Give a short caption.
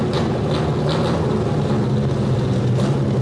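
Old Japanese kaido-racer car's engine idling steadily through a straight-pipe exhaust as the car creeps forward, a continuous low, even rumble.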